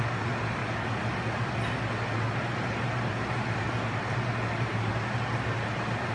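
Steady low hum with an even hiss over it: background ventilation noise in a large room.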